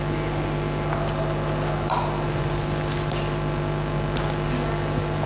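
A few faint clicks and taps from a diving mask and its silicone strap being handled as it is fitted over the head, over a steady low electrical hum.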